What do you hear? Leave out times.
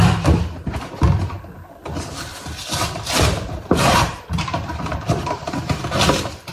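Kitchen handling sounds.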